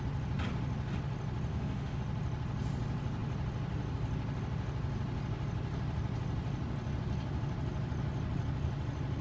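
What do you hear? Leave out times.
Heavy diesel engines of an off-road dump truck and an excavator running steadily with a low rumble.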